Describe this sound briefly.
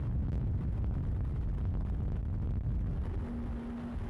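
Boeing P-8 Poseidon's twin CFM56 turbofan engines as the jet passes low overhead: a loud, steady, deep rumble of jet noise that holds even throughout.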